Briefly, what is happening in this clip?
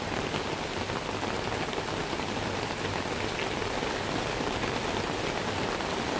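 Steady rain falling on wet pavement, a dense even hiss.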